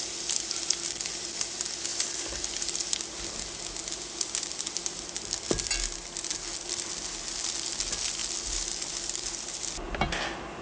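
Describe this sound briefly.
A wooden spoon scraping and clicking against a glass bowl as a soy and cooking-wine sauce is mixed.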